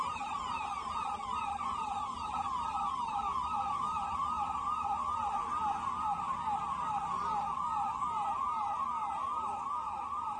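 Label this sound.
police siren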